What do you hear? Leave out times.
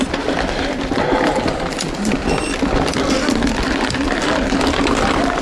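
Mountain bike rattling over a rough woodland trail: a constant stream of irregular clicks and knocks from the bike.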